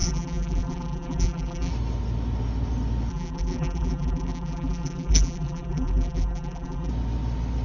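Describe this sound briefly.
Steady low hum with a few light metallic ticks and faint scrapes as a small flat steel key is handled and filed by hand.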